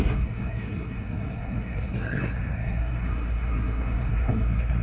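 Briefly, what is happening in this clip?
Electric commuter train (Kintetsu 5800 series) heard from the cab, with a steady low rumble of its onboard equipment while it stands at a station.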